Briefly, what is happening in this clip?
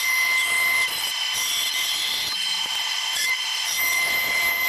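Bandsaw running and cutting MDF: a steady motor and blade hum with a rasping, scraping sound as the board is fed through the blade.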